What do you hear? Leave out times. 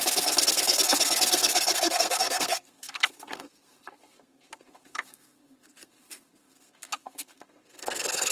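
Hand sawing wood with a restored Sandvik tenon saw.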